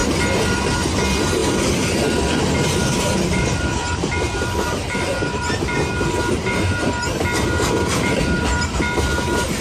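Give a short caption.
Loaded coal gondolas of a BNSF unit coal train rolling past close by.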